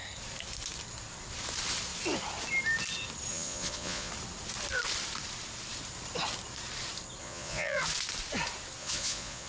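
Leafy brush and branches of a fallen pawpaw tree rustling, cracking and snapping irregularly as they are pulled and broken out of dense undergrowth, with a few short grunts of effort.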